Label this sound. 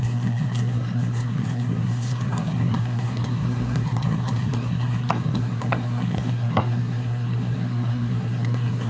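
air fryer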